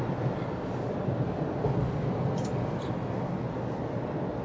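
Steady rumble of a vehicle driving, heard from inside the cab: road and engine noise.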